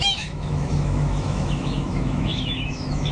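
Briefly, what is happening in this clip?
Many caged birds chirping and twittering over one another in quick, short, high calls, over a steady low rumble of background noise.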